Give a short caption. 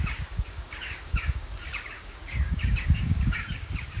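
Many birds calling at once.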